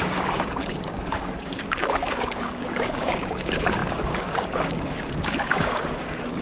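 Double-bladed kayak paddle strokes through sea water: repeated splashes and drips from the blades, with water washing along the kayak's hull. The sound cuts off abruptly shortly before the end.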